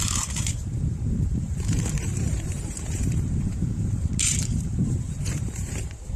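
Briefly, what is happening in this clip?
Wind buffeting the microphone in a steady low rumble.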